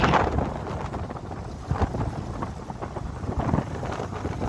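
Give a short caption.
Wind buffeting the microphone of a moving motorcycle, with engine and road noise.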